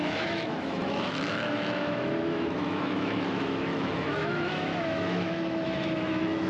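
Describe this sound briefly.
Engines of Ultra4 4400-class off-road race cars running on a dirt course, their pitch rising and falling again and again as they accelerate and back off, with voices in the background.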